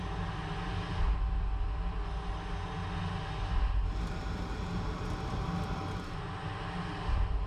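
DN Solutions CNC lathe turning a part under flood coolant: steady spindle and machine rumble with the hiss of coolant spray and a thin steady whine. The sound swells briefly about a second in, around three and a half seconds in, and again near the end.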